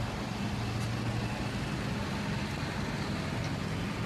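Steady low engine hum over a continuous street rumble, from idling vehicles and traffic.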